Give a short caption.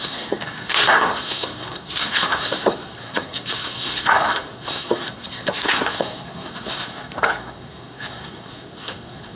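Pages of a large hardcover book being turned and handled.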